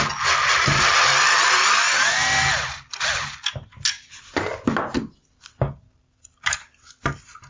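Electric screwdriver running for about three seconds as it backs out a T20 Torx screw, its pitch rising near the end of the run. It is followed by a string of short clicks and knocks as the loosened headlight parts are handled.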